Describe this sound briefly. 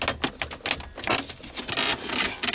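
Hands working plastic dashboard trim and a wiring-harness connector: irregular clicks, knocks and scraping rustle as the connector is pushed onto the automatic temperature control unit and the unit is worked back into the dash.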